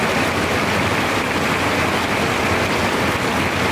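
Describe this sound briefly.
Heavy rain falling steadily on a metal-sheet roof, a dense, even rush of drops that never lets up.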